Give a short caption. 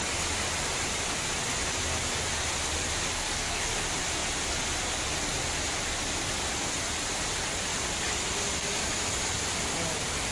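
Heavy rain pouring down steadily: a dense, even hiss with no let-up.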